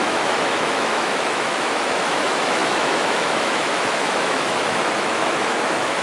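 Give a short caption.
Low surf of the Sea of Japan breaking and washing up a flat sand beach: a steady rush of waves that swells and eases slowly.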